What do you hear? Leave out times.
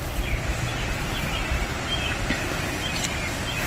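Outdoor ambience: steady wind noise on the microphone.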